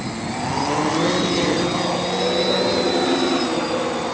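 Quadcopter's electric motors and propellers spinning up from the water surface, the whine rising in pitch over the first second or so and then holding steady as the drone lifts off.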